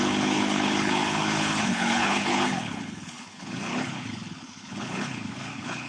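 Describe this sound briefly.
Polaris Sportsman 500 HO ATV's single-cylinder engine revving hard as the quad churns through deep mud.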